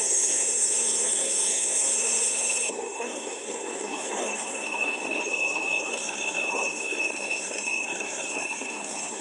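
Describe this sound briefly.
Freight train of covered hopper cars rolling past on a tight curve: steady rumble and hiss of steel wheels on rail.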